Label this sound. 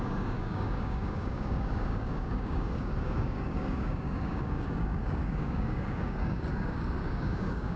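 motorcycle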